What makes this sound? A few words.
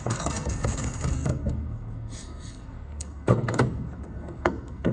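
lamp fittings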